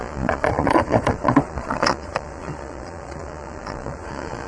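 Handling noise at a computer desk: a quick flurry of clicks and knocks, such as a cable being plugged in or keys being pressed, over the first two seconds or so, then a faint steady electrical hum.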